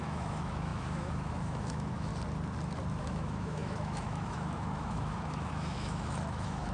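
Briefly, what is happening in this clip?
Steady low rumble of outdoor background noise, with a few faint clicks.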